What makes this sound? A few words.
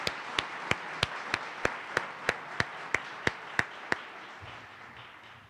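applause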